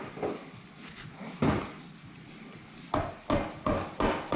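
Mallet taps on a Suzuki RGV250's cassette gearbox, knocking the transmission cassette home into the crankcase once its gears mesh. One sharp knock about one and a half seconds in, then a quick run of seven knocks, about three a second.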